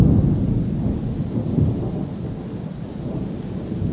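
Thunder rumbling low and dying away over a few seconds after a loud clap, with a brief swell partway through.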